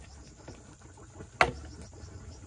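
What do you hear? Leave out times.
Sharp knocking blows, single and in pairs.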